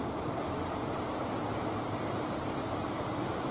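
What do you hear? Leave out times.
Ocean surf breaking on the beach, a steady unbroken roar, with a low steady hum underneath.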